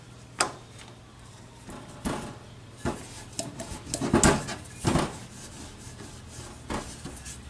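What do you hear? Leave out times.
Wooden rolling pin rolling dough and knocking on a countertop: a run of irregular knocks and thuds.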